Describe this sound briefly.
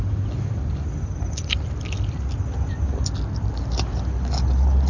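A person chewing and biting crunchy winged bean pods, with many short crisp crunches scattered through. A steady low rumble runs underneath.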